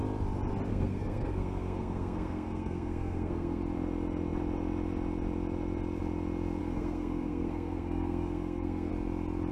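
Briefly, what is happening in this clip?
Suzuki DR-Z400E single-cylinder four-stroke engine running at steady revs while the bike is ridden.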